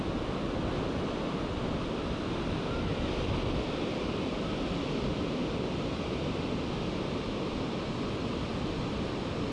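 Steady wash of ocean surf mixed with wind rumbling on the microphone.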